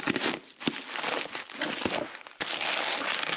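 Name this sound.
door lock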